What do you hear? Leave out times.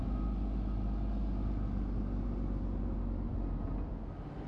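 Large diesel tractor engines working under load while pushing and hauling chopped corn silage on a silage pile.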